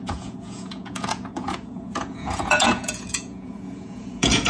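Metal beaters being unhooked from a stand mixer and handled: scattered clicks and clinks, a few sharper knocks a little under three seconds in, and a louder clatter near the end.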